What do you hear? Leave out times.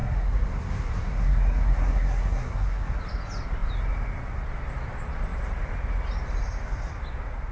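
Outdoor street ambience.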